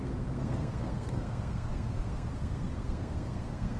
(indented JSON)
{
  "title": "Appalachian State University, Boone, NC, USA - Audio Documentary Sense of Place",
  "date": "2015-09-23 12:10:00",
  "description": "Sanford Mall sense of place recording",
  "latitude": "36.21",
  "longitude": "-81.68",
  "altitude": "984",
  "timezone": "America/New_York"
}